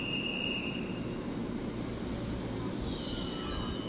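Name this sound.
train wheels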